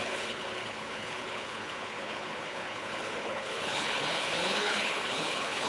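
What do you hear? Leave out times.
Heavy machinery engines, from the wheeled excavator and crane truck at work, running steadily.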